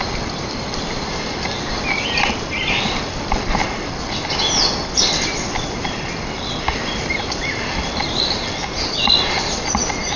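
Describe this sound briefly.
Birds singing: many short chirps and warbled phrases over faint background hiss, with a few sharp clicks.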